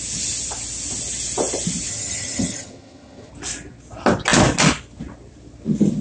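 Steady high hiss of gas escaping from the refrigerator's refrigerant line, cutting off suddenly about three seconds in. It is followed by a few sharp metal clacks and a duller knock as pliers are handled and set down on a wooden floor.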